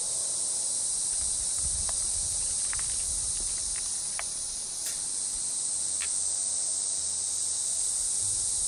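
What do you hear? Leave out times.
Steady chorus of insects: a high, even buzz that does not let up.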